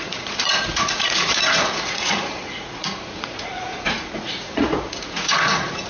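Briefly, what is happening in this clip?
Red lory bathing in a shallow glass water dish: irregular splashing and wing fluttering, with sharp clinks against the glass.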